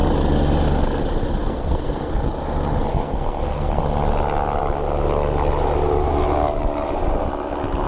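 Twin-turbine MBB Bo 105 helicopter lifting off and climbing away overhead, its main rotor and turbines running loud and steady at take-off power. A higher whine joins in over the middle few seconds.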